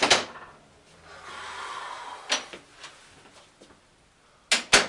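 Mirrored bathroom medicine cabinet door being handled: a cluster of clicks and knocks at the start, a short rubbing hiss about two seconds in, a tap, then two sharp clacks near the end as the door is shut.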